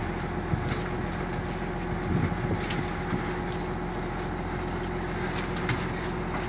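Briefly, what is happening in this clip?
Fishing boat's inboard engine running steadily, with scattered knocks and clicks as the gillnet is paid out over the side.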